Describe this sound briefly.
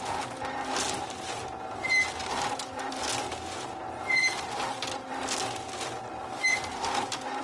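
Motorized gas-tank rotisserie turning.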